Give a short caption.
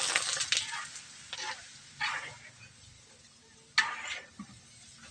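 Macaroni frying in hot oil in a wok, sizzling, while a wire strainer stirs and scoops it, scraping and clinking against the wok.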